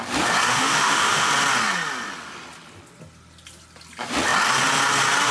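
Countertop blender run twice, each time about a second and a half at full speed, blending a liquid green sauce. After each burst the motor spins down with a falling whine.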